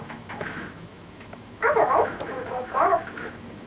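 A baby's voice: two short, high-pitched vocal sounds, about two and three seconds in, after a few light clicks from handling toys.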